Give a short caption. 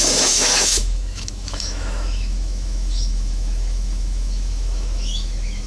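A quick run of about a dozen sharp taps.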